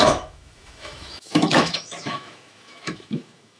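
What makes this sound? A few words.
handsaw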